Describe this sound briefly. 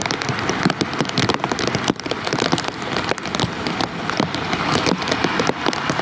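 Rain falling, with many irregular sharp taps of drops striking close to the microphone over a steady hiss.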